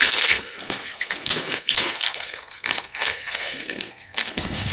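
Thin foil or plastic wrapping on a small chocolate treat's plastic cup crinkling and tearing as it is peeled open by hand: irregular rustling with sharp crackles, busiest in the first second or so and more scattered later.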